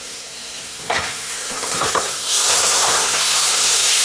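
A few light knocks and scrapes of a wooden baker's peel working at a deck oven, one about a second in and two close together near two seconds. A steady high hiss then sets in at about halfway and holds.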